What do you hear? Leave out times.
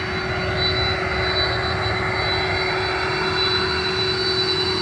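Airplane engines running steadily.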